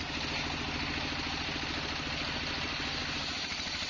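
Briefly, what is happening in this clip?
Stationary single-cylinder diesel engine running steadily, belt-driving a circular saw bench, with the saw's hiss above the engine note as waru logs are ripped into planks.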